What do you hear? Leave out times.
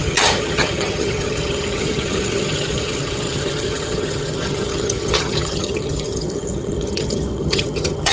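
Metal tongs tossing fettuccine in a thick sauce in a nonstick frying pan.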